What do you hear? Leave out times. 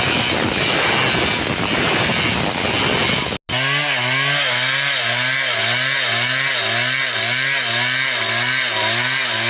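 Stihl chainsaw ripping lengthwise along a marked line in a squared timber log, running at full throttle under load.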